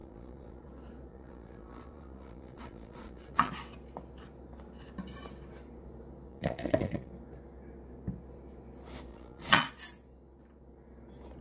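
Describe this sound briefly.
Santoku knife slicing through a raw eggplant and knocking on a wooden cutting board.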